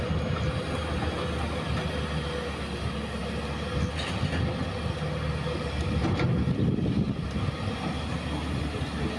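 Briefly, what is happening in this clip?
JCB crawler excavator's diesel engine and hydraulics running steadily as it digs sand and loads a dump truck.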